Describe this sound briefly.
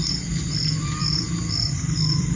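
Crickets chirping.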